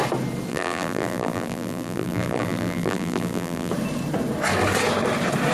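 Cardboard toy box handled and turned over in the hands: scattered taps, knocks and scrapes of cardboard, with a cluster of louder knocks about four and a half seconds in.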